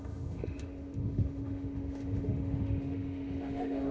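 A motorboat engine's steady low hum, growing louder in the second half, with wind rumbling on the microphone.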